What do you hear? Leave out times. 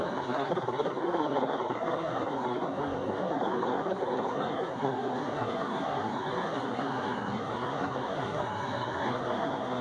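Helicopter hovering overhead: a steady, loud rotor chop and turbine noise that holds level throughout.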